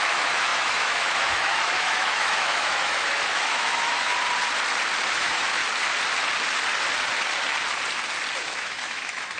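Theatre audience applauding steadily, the clapping dying away in the last second.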